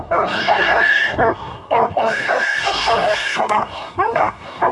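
A pack of hunting dogs barking and yipping around a caught hog, with two long, high squeals of about a second each, one near the start and one in the middle.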